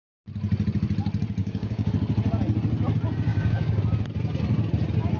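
A vehicle engine running close by, a fast steady low pulsing that cuts in suddenly about half a second in, with faint crowd voices behind it.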